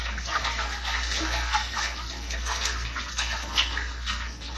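Broth being stirred in a large stainless steel stockpot: the liquid sloshes steadily, with light irregular scrapes and taps of the spoon against the pot.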